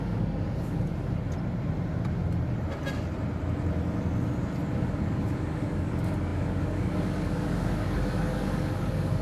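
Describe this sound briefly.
Steady engine drone and tyre noise of a moving vehicle, heard from inside its cabin.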